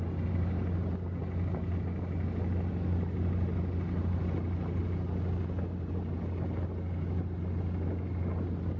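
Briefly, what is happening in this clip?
Steady low drone of a passenger launch's engine, with a hiss of wind and rushing water over it.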